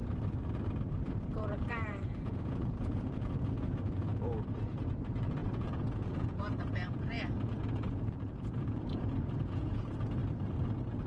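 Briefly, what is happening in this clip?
Steady low rumble of a car's engine and road noise heard inside the cabin from the back seat.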